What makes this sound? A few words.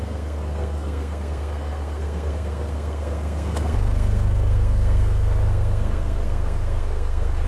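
drone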